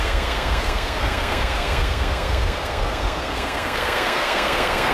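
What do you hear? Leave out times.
Waves breaking and washing in over rocks and sand, with wind buffeting the microphone in low rumbles.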